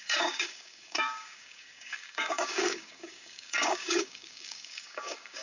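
A wooden spatula and a metal spoon scrape and clatter against a stainless steel wok while tossing a moist stir-fry of chitterlings and pickled mustard greens. It comes in separate strokes about once a second, and one stroke gives a short metallic ring.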